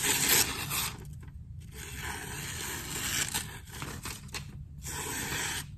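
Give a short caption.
Freshly sharpened Cold Steel Air Lite knife, an AUS-10 blade, slicing through strips of receipt paper in several long strokes with short pauses between: a papery scraping cut, a sign the edge is sharp.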